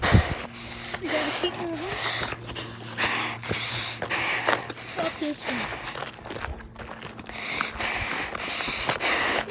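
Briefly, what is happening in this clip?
Footsteps on a dirt mountain trail, a string of irregular scuffs and crunches, with faint voices and a steady low hum underneath.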